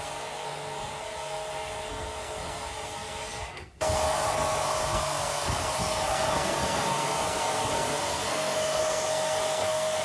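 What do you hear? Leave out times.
Electric pressure washer (Cazar KS-CW140, 2400 W, 130 bar) running steadily with a whine, its water jet hissing onto a car's paintwork and windscreen.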